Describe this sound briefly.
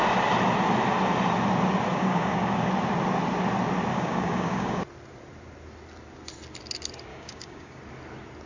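Electric train passing on the railway line with a steady rumble and faint whining tones.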